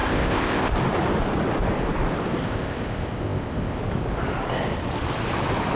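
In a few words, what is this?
ocean surf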